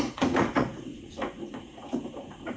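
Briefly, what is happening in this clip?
Plastic clicks, taps and rustles of a Ford F-150 keypad door handle assembly and its wiring being handled and fed into the door.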